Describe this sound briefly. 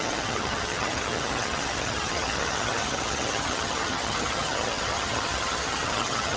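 Burney Falls' falling water rushing: a loud, steady, even noise with no break.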